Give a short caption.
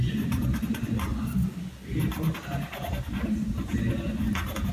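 Paper blending stump (tortillon) rubbing and scratching over a paper tile in short repeated strokes, smudging in graphite shading.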